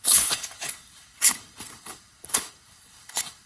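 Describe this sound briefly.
Hands handling and opening plastic slime containers: irregular crackling, crinkling and tearing of thin plastic and lids.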